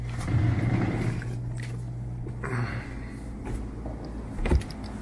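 Footsteps and knocks of people climbing a boat's steps, with one sharp knock near the end, over a low hum in the first half.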